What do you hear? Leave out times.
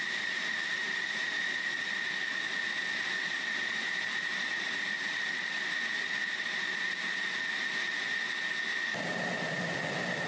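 F-16 fighter jet's engine running steadily on the ground: a high, steady whine over a rushing noise.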